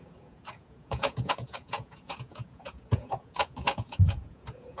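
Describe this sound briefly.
Craft supplies being handled on a desk, with a plastic stencil among them.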